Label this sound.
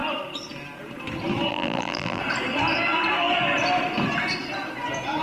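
basketball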